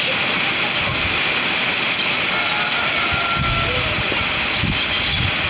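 Weaver birds giving short, high chirps over a steady outdoor hiss, with a few low thumps in the second half.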